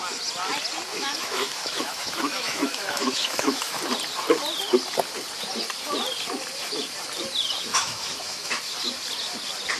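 Horse cantering on a sand arena: soft, rhythmic hoofbeats and breathing in time with the strides.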